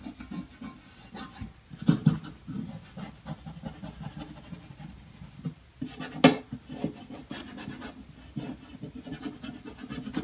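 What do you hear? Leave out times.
Fingers and thumbnail rubbing over a vinyl decal's transfer masking, pressing it down onto the kiosk panel with an irregular scratchy rubbing.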